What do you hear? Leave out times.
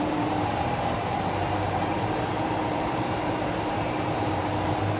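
AXA FBZ 600 CNC machining centre running with its large cutter head spinning: a steady machine hum with a constant high whine.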